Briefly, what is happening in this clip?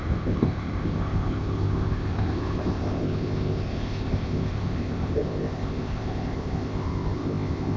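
Motorcycle riding at a steady speed: its engine running evenly under a low, continuous rumble of wind and road noise.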